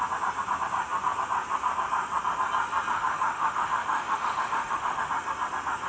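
Steam locomotive chuffing from a model railroad sound system: a steady, breathy, rhythmic exhaust beat of several chuffs a second, as for a train moving slowly.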